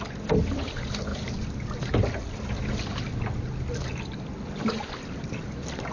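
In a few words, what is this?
canoe paddle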